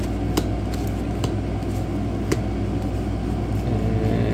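Steady low background hum with three or four faint light clicks spread through, as trading cards are flipped and handled.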